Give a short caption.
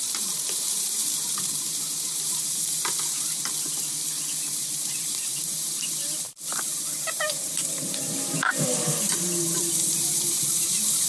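Sliced onion, carrot and capsicum sizzling in a hot nonstick frying pan while a wooden spatula stirs them, scraping and knocking against the pan. There are scattered sharp taps.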